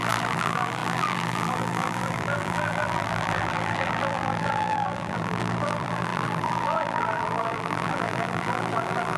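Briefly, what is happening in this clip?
Several banger racing cars' engines running hard together on the track, with tyres skidding and a few sharp bangs as cars hit one another.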